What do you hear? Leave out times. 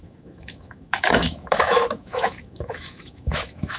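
A spoon scraping and scooping chicken-and-rice filling out of a bowl.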